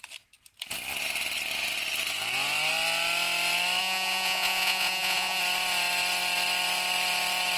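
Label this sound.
brush cutter engine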